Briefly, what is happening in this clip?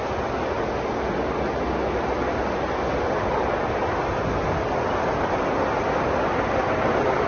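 A large street-barricade fire of wood and rubbish burning with a steady rushing noise.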